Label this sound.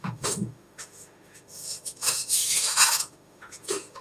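paper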